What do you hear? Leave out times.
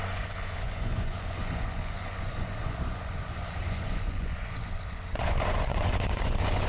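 Large tractor diesel engine running steadily under load.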